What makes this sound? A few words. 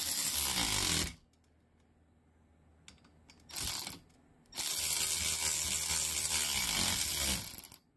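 cordless ratchet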